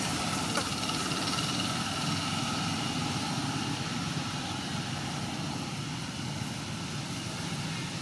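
Steady low rumble of outdoor background noise, like a distant engine or traffic, with a single sharp click about a second in.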